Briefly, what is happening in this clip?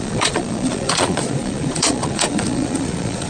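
Dashboard switches and buttons in a MAN TGS truck cab being pressed: a string of short, sharp clicks at irregular intervals, some in quick pairs, over a steady low background hum.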